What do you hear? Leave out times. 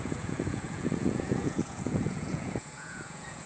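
Road traffic.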